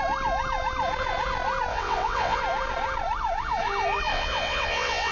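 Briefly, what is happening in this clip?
Several emergency-vehicle sirens sounding together: slow wails rising and falling in pitch, and steady two-note hi-lo tones.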